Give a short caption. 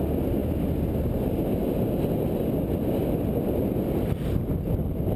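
Boda boda motorcycle taxi under way: its small engine running steadily, mixed with wind rumble on the microphone.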